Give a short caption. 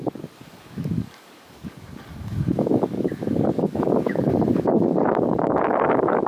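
Hiker's footsteps on a sandy, rocky bush track.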